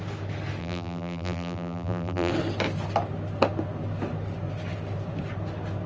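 A few light clicks and taps about two and a half to three and a half seconds in, the loudest near the end of that stretch, over a steady low electrical hum.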